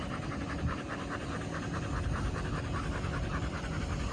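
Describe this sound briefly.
A dog panting steadily close by, in quick rhythmic breaths.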